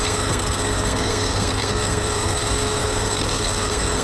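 Steady low hum and hiss of the recording's background noise, with no other sound.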